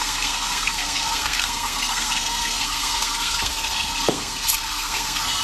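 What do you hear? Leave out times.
Water running steadily, like a tap or hose pouring while fish are being cleaned, with a few brief knocks.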